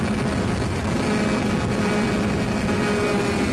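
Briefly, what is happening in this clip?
O.S. .61 SF two-stroke glow engine of an RC plane, heard close up from the camera mounted on the plane, running steadily at high power in flight. Its pitch wavers slightly now and then as the plane manoeuvres, over a constant rush of air.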